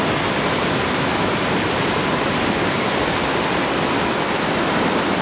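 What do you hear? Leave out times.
Several converging waterfall cascades spilling over rock, a steady, loud rush of falling water.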